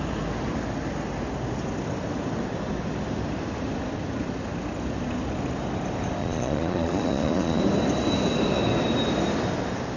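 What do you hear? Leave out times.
City street traffic.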